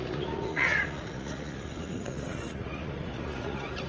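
A crow caws once, about a second in, over a steady low background rumble.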